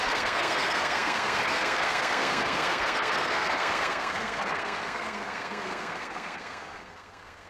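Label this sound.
applause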